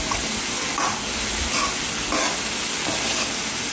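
Metal fork stirring chopped greens in an aluminium kadai, with a few sharper scrapes against the pan over a steady sizzle of the vegetables frying.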